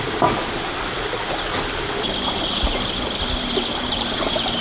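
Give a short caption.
Rainforest ambience: a steady high-pitched insect drone with scattered bird chirps and a few soft knocks.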